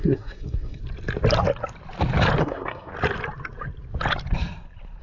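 Gurgling, bubbling water heard through an underwater camera, coming and going unevenly.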